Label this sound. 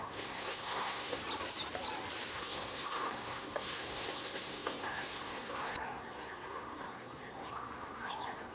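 sizzling food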